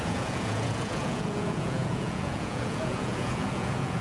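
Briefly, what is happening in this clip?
Mitsubishi van's engine running at walking pace as it creeps past close by, a steady low hum.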